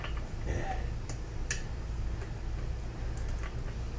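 A handful of light, sharp metal clicks and taps from small jack parts and a clip being handled and fitted, over a steady low rumble.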